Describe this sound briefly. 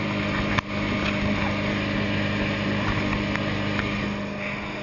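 V8 tunnel-hull jet boat running at speed, its engine a steady drone.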